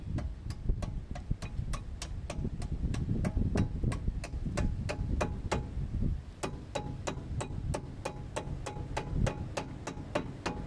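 Hammer tapping repeatedly on the front disc brake caliper of a 1994 Ford Ranger, about three or four quick blows a second, each with a short metallic ring.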